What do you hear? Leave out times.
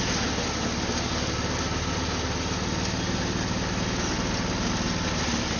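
Small stationary engine running a forage chopper at a steady speed, with the cutter shredding grass and leafy stalks fed into the hopper.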